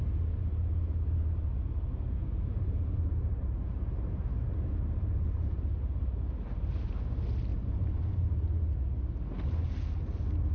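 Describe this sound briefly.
Steady low rumble of wind buffeting the microphone.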